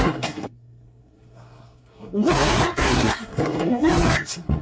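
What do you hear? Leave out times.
A man yelling and screaming without words in three loud, raw bursts, letting out rage. Between the bursts there are a few short knocks and thuds in a small room.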